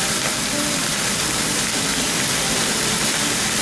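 Diced pork and mushroom-and-dried-shrimp filling sizzling steadily in hot oil in a non-stick frying pan, the meat freshly added to the pan.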